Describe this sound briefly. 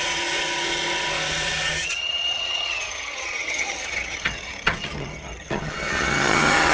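Milwaukee cordless angle grinder running with a steady whine.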